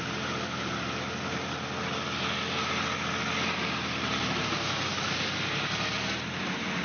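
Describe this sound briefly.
Sonalika DI-50 RX tractor's diesel engine running steadily under load, pulling through a flooded, muddy rice paddy. Its pitch sags and picks up again a few times.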